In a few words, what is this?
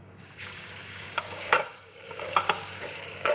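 running water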